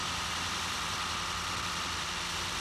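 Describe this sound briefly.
Large carpet cropping machine, which shears a wool carpet's pile level like a giant lawnmower, running with a steady mechanical noise and a constant low hum.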